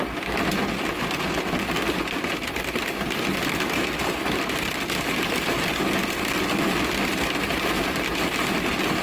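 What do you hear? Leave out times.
Rain falling on a car's window glass, heard from inside the car: a steady, dense patter of drops.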